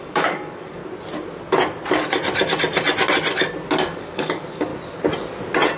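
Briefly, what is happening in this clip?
Steel spoon scraping and stirring cooked brown rice and vegetables in a stainless steel kadai.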